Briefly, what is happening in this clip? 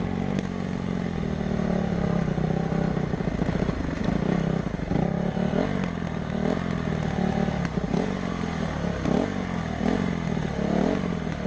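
Honda CRF250 dirt bike engine under way, revving up and down continuously as the bike is ridden over rough ground.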